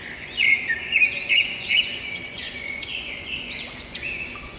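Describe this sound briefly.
Small birds chirping and twittering in quick high notes, with several louder bursts of rapid trills, over a faint steady hum.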